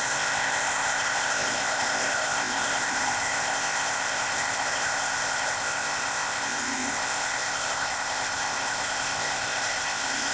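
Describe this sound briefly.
CNC router spindle running steadily at high speed as its V-bit engraves lettering into a wood board, giving a loud, constant high-pitched whine and hiss.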